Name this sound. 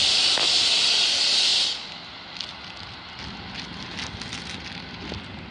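train air release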